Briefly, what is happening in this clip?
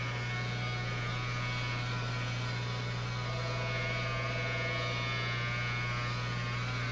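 Electric rotary polisher running steadily with a steady motor whine as its foam pad buffs a bumper cover, polishing the blended clear coat to remove the slight roughness where the clear tapers out.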